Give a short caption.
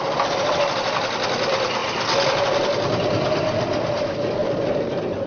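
Vintage truck engine running with a fast, even clatter and a steady hum.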